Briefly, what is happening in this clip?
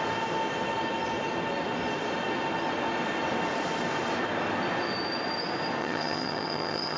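Taiwan Railways train running past with a steady high-pitched wheel squeal over the rumble and clatter of its wheels.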